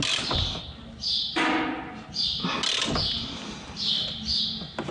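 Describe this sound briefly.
Hand tools clicking and knocking against the steel of a planter row unit while its closing wheel is adjusted: a few sharp knocks.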